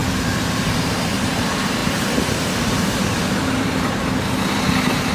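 Fire apparatus diesel engine running steadily, a low, even drone.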